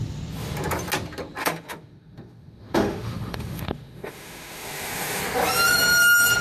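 Knocks and clanks of a hand handling a truck's metal drop-side panel and latch, with one sharp bang about three seconds in. Near the end, a rising rush of noise with a high steady tone.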